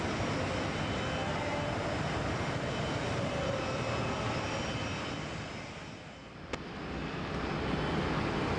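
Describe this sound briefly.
A steady, loud roar with no clear pitch, like a distant jet engine.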